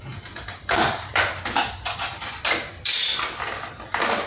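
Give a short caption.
Irregular bursts of handling noise: the crinkling of a plastic blister pack being worked open, mixed with clinks of small sink drain valve parts set down on the stone counter.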